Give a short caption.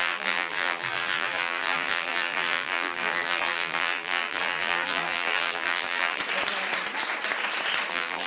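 Audience applauding steadily: dense clapping from many hands that goes on without a break.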